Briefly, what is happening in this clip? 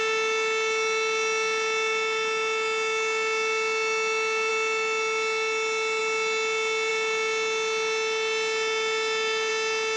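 Fire siren sounding one long, loud, steady tone whose pitch neither rises nor falls.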